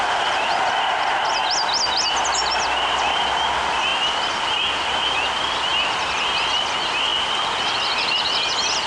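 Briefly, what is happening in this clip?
A dense chorus of frogs calling without a break, many fast high peeps overlapping, with a higher trill cutting in a few times.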